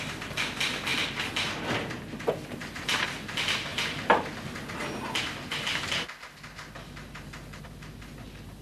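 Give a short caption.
A rapid, irregular clatter of small clicks and knocks with two brief squeaks.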